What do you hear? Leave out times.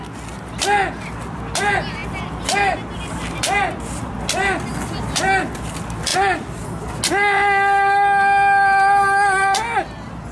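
Kendo kiai.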